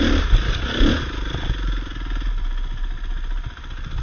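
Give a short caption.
Dirt bike engine running.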